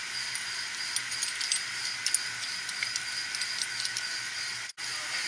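Steady hum of running mechanical-room equipment, with a few light metallic clicks and rattles from parts being handled. The sound cuts out for an instant about four and a half seconds in.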